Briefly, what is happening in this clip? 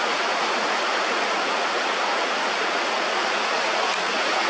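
Mountain river rushing steadily over rocks beneath a marble rock arch, a constant even roar of water.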